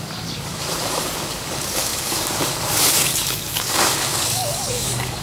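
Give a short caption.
Harvested sugarcane stalks being handled and shifted on the ground: dry leaves rustling and canes knocking together.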